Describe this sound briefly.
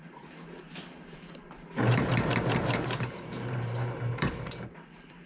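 Electric sewing machine stitching pinned quilt pieces.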